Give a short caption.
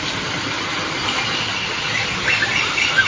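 Sleeper coach engine running as the bus manoeuvres slowly, under many short bird chirps.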